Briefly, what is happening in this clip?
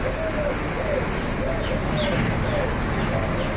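Steady high-pitched insect chorus, crickets or similar, with scattered short chirps.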